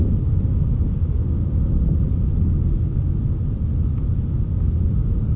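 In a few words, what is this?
rumble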